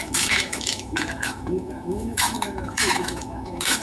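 Plastic supplement bottle of beef liver capsules being opened and handled: scattered sharp clicks and crinkling from the cap and seal.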